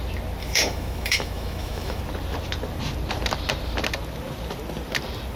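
A few sharp clicks and light taps, the loudest just under a second in and another about half a second later, over a steady low rumble.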